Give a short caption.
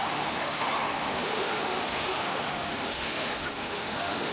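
Horizontal form-fill-seal (flow-wrap) packing machine running steadily, its conveyor and sealing mechanism making a continuous mechanical clatter.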